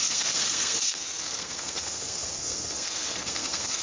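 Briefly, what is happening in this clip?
Dancing Butterfly ground firework fountains spraying sparks.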